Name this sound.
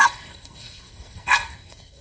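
dog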